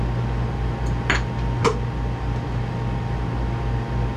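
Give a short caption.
Scattered clinks, knocks and short scrapes of small ingredient cups and a plastic mixing bowl as chopped vegetables and eggs are tipped into the bowl, over a steady low hum.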